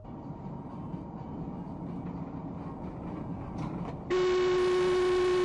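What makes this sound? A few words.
car horn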